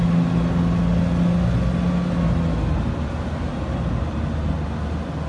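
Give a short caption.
Kubota M6040SU tractor's diesel engine working under load as it pulls a rotary tiller through rice-paddy mud, its pitch rising and falling.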